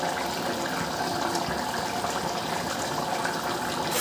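Mutton curry boiling in an open pressure cooker on the stove: a steady watery hiss.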